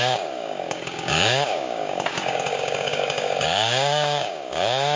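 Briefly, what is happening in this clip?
Two-stroke chainsaw with a long bar cutting into a large tree trunk at full throttle.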